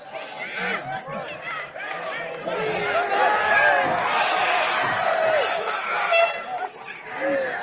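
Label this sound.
crowd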